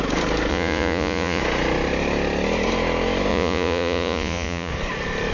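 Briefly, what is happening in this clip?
Honda CRF300L's single-cylinder four-stroke engine running as the trail bike is ridden, its pitch rising and falling with the throttle.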